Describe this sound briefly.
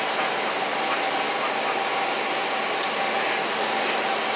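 Light aircraft's piston engine and propeller running steadily in flight, heard inside the cabin as an even noise with a constant hum.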